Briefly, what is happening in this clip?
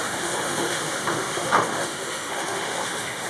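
Water running steadily into a bathtub while a puppy paws and splashes in the shallow water, with a few brief louder splashes or knocks.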